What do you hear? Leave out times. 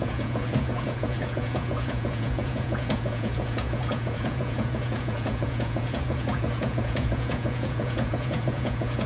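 Kenmore Ultra Fabric Care top-load washing machine with a KitchenAid Dual Action Agitator running: a steady motor hum under continuous churning and splashing of water, unbroken throughout.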